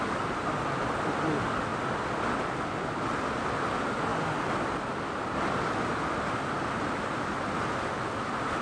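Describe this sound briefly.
Waterfall water pouring down a rock face close to the microphone: a steady, unbroken rush of water noise.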